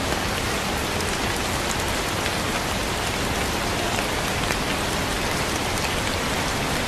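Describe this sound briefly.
Gentle rain falling steadily: an even hiss with scattered soft drop ticks.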